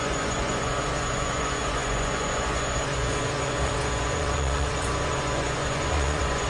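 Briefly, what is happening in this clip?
Steady electrical hum with a low rumble, with a few faint light clicks as thin plastic strips are handled and pressed against a plastic sheet.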